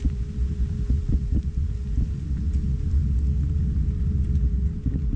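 Electric scooter riding along a paved path: heavy wind and road rumble on the camera's microphone, a steady whine from the scooter's electric motor, and occasional sharp clicks.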